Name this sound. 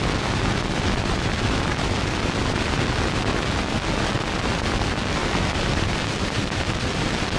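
film hiss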